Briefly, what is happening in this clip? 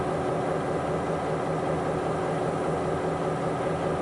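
EMD GP38-2 diesel locomotive idling steadily, its two-stroke diesel engine running at an even, unchanging pitch.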